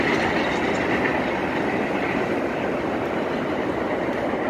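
Freight train cars rolling past, a steady rumble and rail noise that slowly grows fainter.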